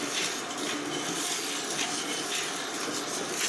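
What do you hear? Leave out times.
Hand milking a cow: jets of milk squirting from the teat into a metal pail, a steady hiss.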